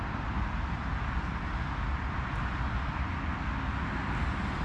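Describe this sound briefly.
Steady rush of road traffic from a busy roundabout, a continuous blend of car engines and tyre noise with a deep rumble underneath.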